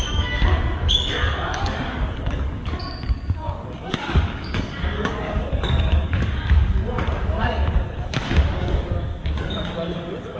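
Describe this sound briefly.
Badminton rally in a large gym hall: sharp knocks of rackets striking the shuttlecock and of footfalls on the wooden floor.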